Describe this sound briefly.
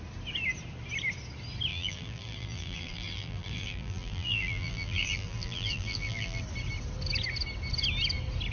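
Many small birds chirping and twittering in quick, short calls.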